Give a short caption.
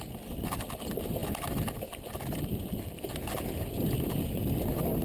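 Mountain bike riding a rough dirt and rock singletrack: tyres rolling and crunching over the trail, with irregular knocks and rattles from the bike over bumps and rocks.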